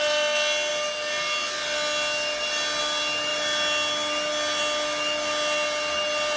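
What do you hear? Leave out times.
CNC wood router running steadily, its spindle holding a constant whine while the bit cuts wood with a rough, noisy rasp.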